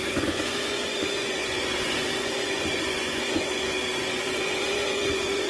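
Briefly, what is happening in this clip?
LILPARTNER 450 W electric hand mixer running at a steady speed, its motor whining at one unchanging pitch as the beaters work through a thick, creamy mixture in a bowl. A few light knocks sound now and then.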